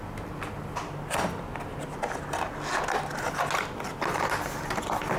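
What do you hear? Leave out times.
A cardboard box being opened by hand: flaps lifted and packaging handled, giving a run of clicks, taps and rustles.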